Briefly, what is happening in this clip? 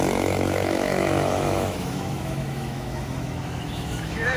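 Kawasaki Caliber motorcycle engine running as the bike is ridden past.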